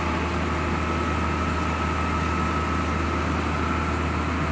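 Engine of a sewer-cleaning truck running steadily with a continuous low drone, powering the hose being worked down a blocked manhole.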